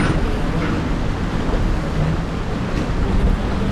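Wind buffeting the microphone at the water's edge, with waves and a low steady hum that comes through more clearly in the second half.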